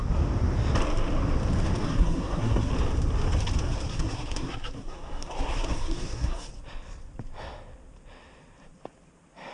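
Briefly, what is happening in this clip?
Downhill mountain bike ridden fast on a dirt trail: wind rumbling over the mounted camera's microphone, tyres on dirt and the bike's frame and chain rattling, with sharp knocks over bumps.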